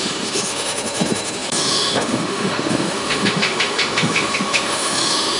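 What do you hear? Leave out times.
Wood lathe running with a turning tool scraping and cutting the spinning wood in uneven strokes over the steady hum of the machine, ending in a fast, even chatter.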